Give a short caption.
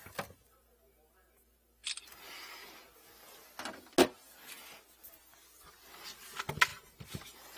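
Irregular handling noises: rubbing, knocks and clatter as gloved hands work plastic drain hoses and tools in a cramped kitchen sink cabinet.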